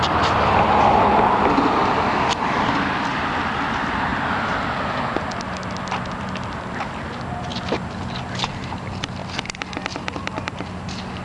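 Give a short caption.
A car passing on the street.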